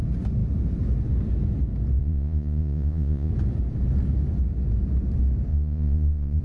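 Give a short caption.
Steady low rumble of jet engine and airflow noise inside the passenger cabin of an Embraer 190 airliner in flight, with a faint steady whine running through it.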